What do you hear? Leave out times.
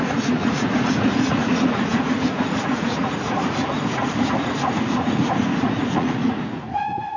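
Steam-hauled trains passing close by: a heavy rush of noise.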